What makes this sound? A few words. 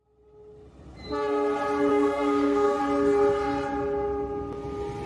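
train horn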